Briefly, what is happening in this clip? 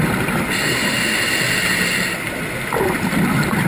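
Scuba diver breathing through a regulator underwater.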